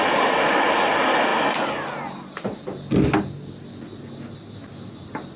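Electric heat gun blowing steadily while heating heat-shrink tubing on a charger cable. It is switched off with a click about one and a half seconds in, and its fan winds down with a falling whine. A few light knocks follow on the wooden bench, the loudest a double knock about a second later.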